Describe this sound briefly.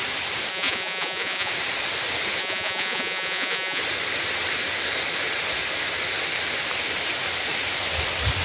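Shallow forest stream flowing over stones with a steady rushing sound.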